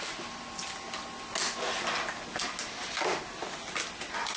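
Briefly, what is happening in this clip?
A knife slitting the packing tape along a cardboard box's seam, with irregular sharp scrapes and taps.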